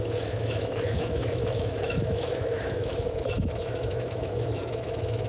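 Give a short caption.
Bicycle riding along an asphalt street.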